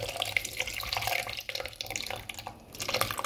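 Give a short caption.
Tamarind water poured in a thin stream from a steel bowl into a clay pot of chopped tomatoes, splashing steadily.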